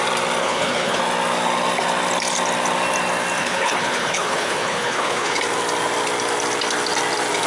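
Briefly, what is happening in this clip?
Aquarium pump humming steadily under a hiss of moving water, with scattered small clicks.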